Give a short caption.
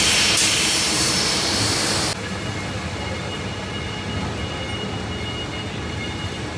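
Car assembly plant floor ambience.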